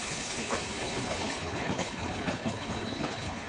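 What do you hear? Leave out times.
WDP-4D diesel locomotive and its passenger coaches passing close by on the next track.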